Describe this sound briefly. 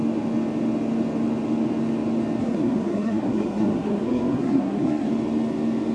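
Cabin noise inside a Boeing 737-800 in flight: the CFM56-7B jet engines and rushing air make a steady drone with a strong low hum.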